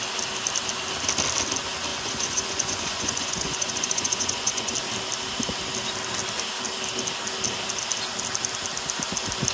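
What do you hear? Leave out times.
ZeroG Mercury 1.1 CoreXY 3D printer printing a Benchy at high speed (400 mm/s, 40k acceleration): the stepper motors buzz and chatter through rapid back-and-forth moves over a steady cooling-fan hiss.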